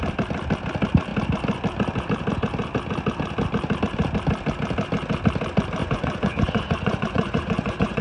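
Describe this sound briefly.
An engine idling steadily, with an even, rapid firing rhythm that does not change.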